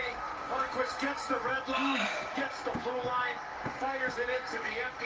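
Television broadcast of an ice hockey game heard in the room: a play-by-play commentator talking steadily, with a short rush of noise a little over one and a half seconds in.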